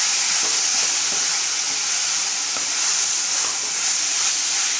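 Coconut burfi mixture sizzling in ghee in an aluminium pan while a spatula stirs it: a steady hiss with faint scrapes, the mixture thickening toward the burfi stage.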